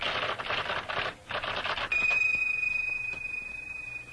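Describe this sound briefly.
IBM electric typewriter's typeball element typing at high speed, a dense run of rapid clicks that includes its lift-off correction of a typed mistake.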